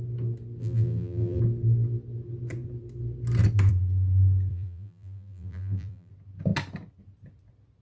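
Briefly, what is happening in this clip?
Lock-picking.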